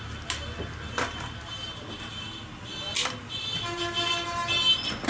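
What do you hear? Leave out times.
Street traffic noise with vehicle horns honking in short toots.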